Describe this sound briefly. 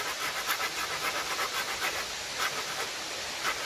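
Hand saw cutting through wood in bouts of rapid, even back-and-forth strokes, with short pauses between bouts.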